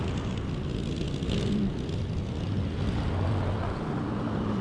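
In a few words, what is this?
lawn mower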